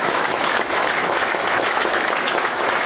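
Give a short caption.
An audience applauding: a dense, steady clatter of many hands clapping that holds an even level throughout.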